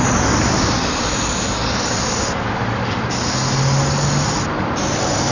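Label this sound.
spray paint can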